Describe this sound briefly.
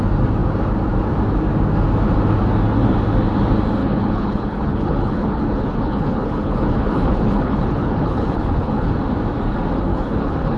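Steady road noise from a moving car, heard from inside the cabin: an even rumble of tyres and engine.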